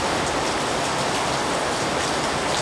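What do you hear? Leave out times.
Heavy rain falling steadily, an even wash of water noise with no letup.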